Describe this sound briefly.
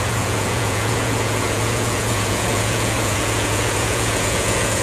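A DE10 diesel-hydraulic locomotive's engine idling close by, a loud, steady low hum.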